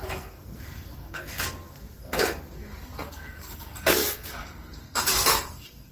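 Stainless steel plates and bowls clinking and clattering as food is served onto them, with three louder clatters at about two and a half, four and five seconds in.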